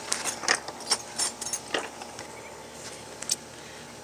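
Light clicks and taps from handling small hand tools, several in the first two seconds and one more near the end.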